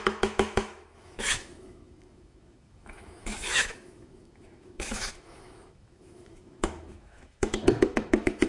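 Steel drywall knife scraping and chopping quick-set joint compound powder and water together on an aluminium plaster hawk, mixing it into mud. The scrapes come in scattered strokes, then near the end they settle into a fast, even rhythm of about five or six strokes a second.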